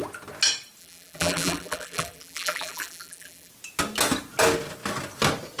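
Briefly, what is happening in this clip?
Dishes clattering as they are handled on a kitchen counter: irregular knocks and scrapes of a glass bowl and crockery.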